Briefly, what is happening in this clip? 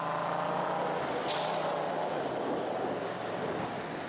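The 2014 Yamaha MT-07's parallel-twin engine runs through a Tiger full exhaust system with decat headers, a low exhaust note that rises and falls with the throttle in stop-and-go traffic.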